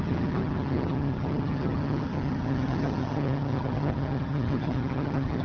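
Fishing boat's engine running steadily under way, with wind buffeting the microphone.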